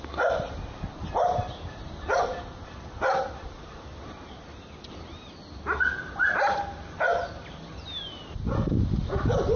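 A dog barking: four barks about a second apart, then a quicker run of about five barks a few seconds later. Near the end a low rumbling noise comes in.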